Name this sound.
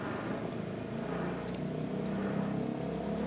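engine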